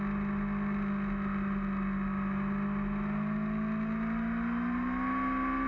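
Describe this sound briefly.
2008 Yamaha R6's inline-four engine at racing speed, heard from on board the bike.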